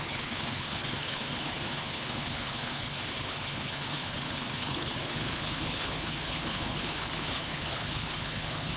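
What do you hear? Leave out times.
Mini walk-behind combine harvester running steadily while cutting and threshing wheat. Its small air-cooled engine drones under a dense mechanical rattle and hiss from the cutter, threshing drum and fan.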